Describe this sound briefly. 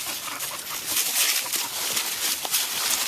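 Dogs play-wrestling on dry fallen leaves: continuous scuffling and leaf rustling.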